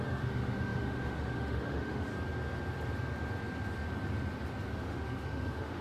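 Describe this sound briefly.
A bus heard from inside the passenger cabin while it drives.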